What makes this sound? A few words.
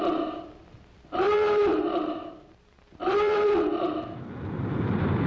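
klaxon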